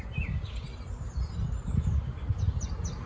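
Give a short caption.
Small birds chirping in short calls over a steady low rumble.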